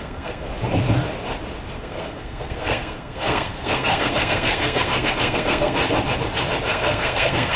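Cloth rag rubbing back and forth over a hard work-table top, scrubbing off resin spills. The strokes are irregular at first, then from about three and a half seconds in they become fast, even and rhythmic.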